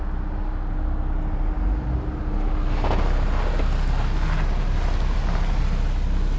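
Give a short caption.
A car running close by in the street.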